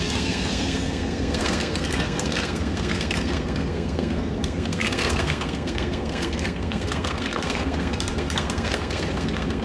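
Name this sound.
frying pan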